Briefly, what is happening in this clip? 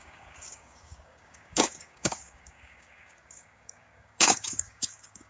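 Splitting maul striking firewood rounds on a chopping block by hand.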